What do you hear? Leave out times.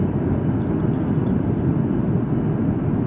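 Steady cabin noise of a Boeing 737 MAX 8 at cruise: the low rumble of its engines and the airflow, heard from a window seat inside the cabin.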